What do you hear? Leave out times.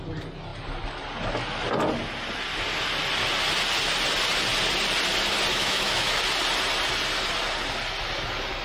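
Wet concrete pouring down a ready-mix truck's chute into the slab.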